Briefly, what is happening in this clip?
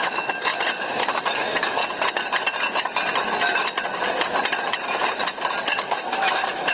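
Large balls rolling and grinding around inside shallow ceramic bowls: a continuous rolling rattle full of fine clicks, with the bowls ringing in several steady tones.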